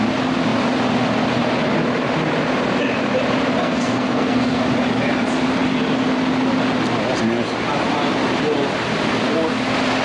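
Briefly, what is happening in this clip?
Loud, steady machine noise.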